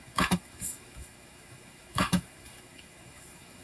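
Computer mouse clicking: a quick pair of clicks about half a second in, a couple of fainter clicks after, and another quick pair a little past two seconds.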